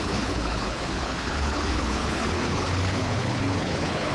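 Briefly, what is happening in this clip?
Road traffic passing on a city street, led by the low engine rumble of a bus.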